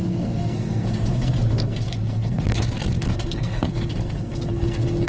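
Timbco feller buncher's diesel engine running steadily as its hydraulic felling head works logs, with a few sharp knocks in the middle. A higher steady whine joins about two-thirds of the way through.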